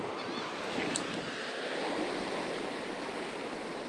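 Gulf surf washing onto the beach, a steady noise with wind buffeting the microphone; a light click about a second in.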